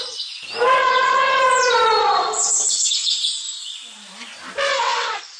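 Elephant trumpeting in several calls: a loud trumpet of about a second and a half that falls slightly in pitch, a shrill high squeal just after it, and a shorter, quieter call near the end.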